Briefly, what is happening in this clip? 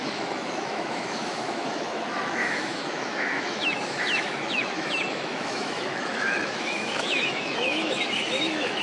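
Outdoor ambience of several birds chirping: many short high chirps and quick falling calls over a steady background hiss.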